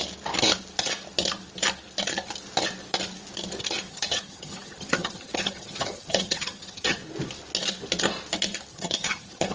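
Spatula scraping and clacking against a wok as chopped red onions are stir-fried, a few strokes a second, over a steady sizzle of the oil.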